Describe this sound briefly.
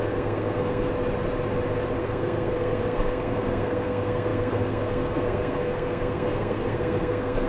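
A steady hum with a constant tone. A few scattered knocks and clunks sound over it.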